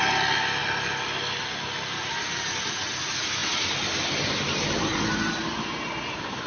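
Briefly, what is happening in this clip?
Road traffic.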